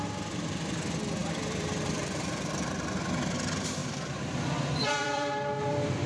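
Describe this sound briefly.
A diesel passenger train running past with steady rail and engine rumble.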